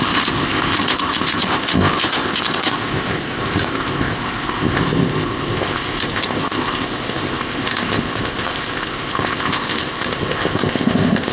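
Clusters of quick, sharp knocks from nailing plywood sheathing onto a shed's wooden wall studs, several volleys with short gaps between.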